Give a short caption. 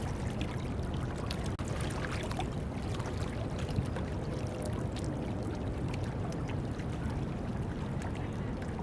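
Water lapping and trickling among shoreline rocks, with faint bird calls now and then and a few short sharp knocks.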